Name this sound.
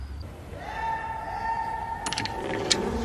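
buzzing tone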